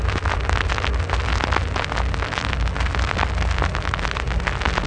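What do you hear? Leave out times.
Vinyl record surface noise on a portable record player: dense crackle and pops over a low rumble.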